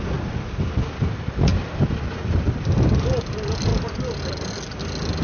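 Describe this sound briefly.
Sport-fishing boat's engine running steadily at trolling speed, with wind and rushing water from the wake. There are a few indistinct voices, and higher hissing in two stretches.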